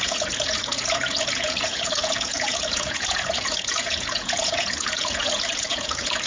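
Aquarium water trickling and bubbling steadily, with a constant fine crackle of small bubbles.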